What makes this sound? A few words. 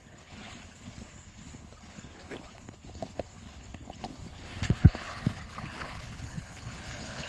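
waves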